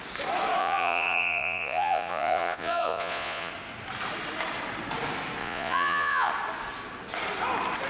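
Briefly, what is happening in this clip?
Sounds of an ice hockey game: sharp knocks of sticks, puck and bodies against the boards, with shouts from players and spectators.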